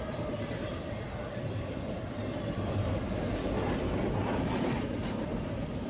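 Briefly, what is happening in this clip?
Double-stack container freight cars rolling past at speed.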